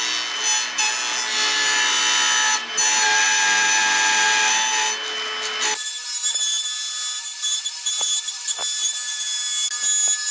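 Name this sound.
router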